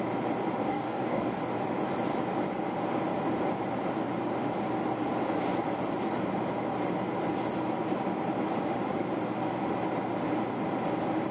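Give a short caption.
Steady in-flight cabin noise of an Airbus A330-300 heard at a window seat beside the engine: an even roar of the turbofan engines and the airflow over the fuselage, with a steady low hum under it.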